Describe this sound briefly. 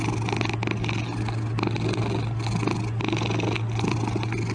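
Domestic cat purring loudly and steadily close to the microphone while it licks and chews food from fingers, with many small wet clicks throughout.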